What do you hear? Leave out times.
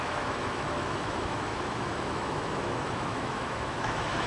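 Distant night-time city noise.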